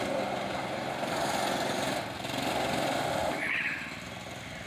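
Small go-kart engine running as the kart drives along, quieter for the last second.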